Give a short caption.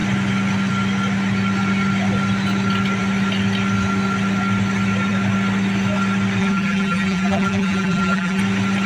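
Fire engine's engine running steadily, an even hum that holds one pitch with no revving.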